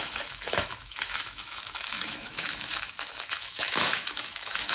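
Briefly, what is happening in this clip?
A small shipping package being cut open with scissors and its wrapping crinkled and torn off by hand.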